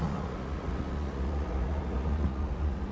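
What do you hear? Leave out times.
1995 Ford Mustang GT's V8 revving up and down hard through a drift lap, heard from inside the cabin.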